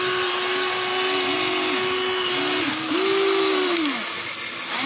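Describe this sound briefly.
Electric motors of a Huina RC excavator whining as the boom, arm and bucket are worked.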